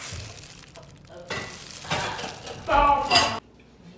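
Clear plastic food-prep gloves crinkle and a spring-roll wrapper rustles as hands roll banana turon. About three seconds in, a brief loud voice comes in and cuts off suddenly.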